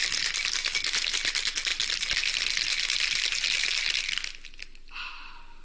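Cocktail shaker with ice shaken hard, a fast, even rattle of ice against metal. Near the end the rattle stops and a short ringing, glassy tone follows.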